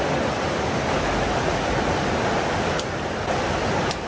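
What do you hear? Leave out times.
Steady rush of a fast-flowing mountain river running over rocks, with a few sudden shifts in level.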